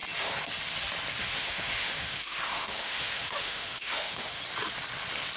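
Masala-coated chicken sizzling in a wok while a spatula stirs and turns it, with a steady frying hiss broken by scattered scrapes and clicks of the spatula against the pan.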